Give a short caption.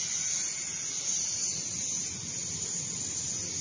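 Hot air welding machine blowing hot air onto PVC duct tape.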